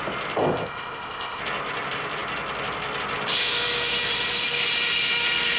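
A single knock about half a second in over a low steady noise, then a loud steady hiss that starts abruptly about three and a half seconds in, with a few steady tones running through it.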